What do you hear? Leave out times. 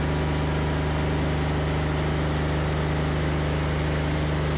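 Wood-Mizer LT40 Wide band sawmill running steadily as its engine-driven sawhead travels along a timber, with a constant engine hum under the hiss of the band blade.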